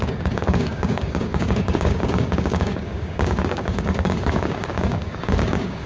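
Aerial fireworks display: many shells bursting in rapid, overlapping pops and crackles with a dull low rumble underneath, dipping briefly about halfway through.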